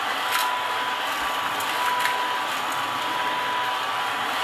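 Steady mechanical whirring noise with a faint high tone running through it, like a fan or motor. Two light taps, about half a second and two seconds in, from objects being handled on the table.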